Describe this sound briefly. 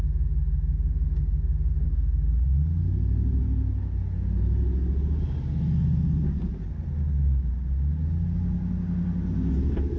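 Jeep Wrangler LJ's engine running at low revs, heard close through the hood, as the Jeep crawls over rocks.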